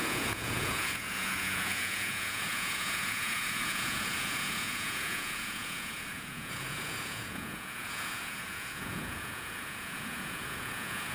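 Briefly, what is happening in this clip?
Freefall wind rushing and buffeting a helmet-mounted camera's microphone, a loud steady rush.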